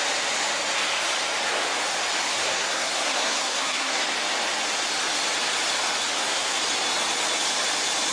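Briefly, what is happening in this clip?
Steady mechanical running noise of a large lathe turning a long, heavy steel workpiece fitted with big steel rings, a continuous rumble and rattle without a break.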